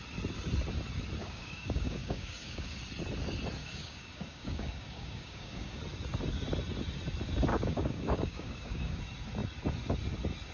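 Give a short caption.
Heritage steam train carriage rolling over points and rail joints: irregular knocks and thumps from the wheels under a steady rumble and hiss.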